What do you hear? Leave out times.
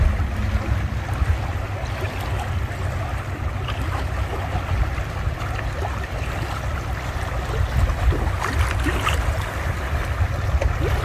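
Water rushing and splashing past a moving boat in a strong current, over a steady low rumble, with scattered small splashes.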